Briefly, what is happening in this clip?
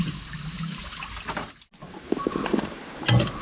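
Massey Ferguson tractor's engine running loudly with smoke from its exhaust stack.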